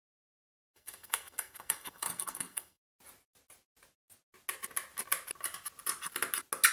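Pre-cut slot pieces being poked out of a 3D paper puzzle's card base with a plastic tool: rapid crisp clicks and scratchy crackles in two spells, with a few scattered clicks between them. It starts after about a second of silence.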